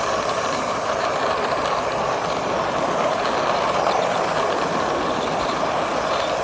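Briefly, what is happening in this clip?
Ride-on scale model of a K-28 locomotive and its tender running along a backyard track, making a steady, continuous rolling noise of wheels on rails.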